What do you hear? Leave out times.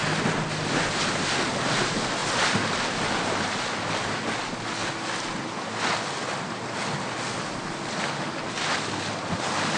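Wind buffeting the microphone and water rushing and splashing past the hull of a sailing yacht under way, heeled over in choppy sea.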